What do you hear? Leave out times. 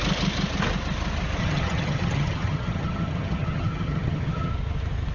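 Truck engine running with a continuous low rumble.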